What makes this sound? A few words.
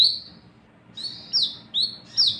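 sunbird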